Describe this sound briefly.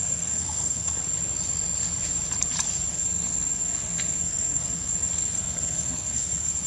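Insects droning steadily at one high pitch over a low steady rumble, with a few faint clicks and rustles scattered through.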